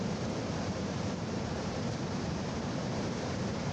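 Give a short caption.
Fast-flowing river rushing past and breaking against a rock at the bank: a steady, loud rush of water.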